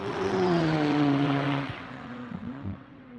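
McLaren Artura race-car test mule's twin-turbocharged 3.0-litre V6 passing at speed. The engine note swells to its loudest about a second in, then drops in pitch and fades as the car goes away.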